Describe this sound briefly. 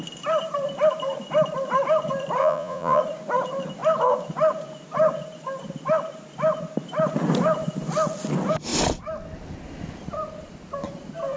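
Beagle hounds baying on a cottontail rabbit that has holed up in a wood pile: a steady run of short barks and bays, one after another with little pause.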